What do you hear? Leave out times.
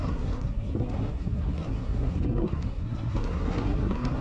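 Wind buffeting the microphone of a helmet-mounted camera as a downhill mountain bike rides down a dirt bike-park trail, a steady low rumble with frequent knocks and rattles from the bike over rough ground.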